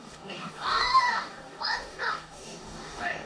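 Distant high-pitched shouted voices: one long call about half a second in, then a few short shouts, over faint open-air background noise.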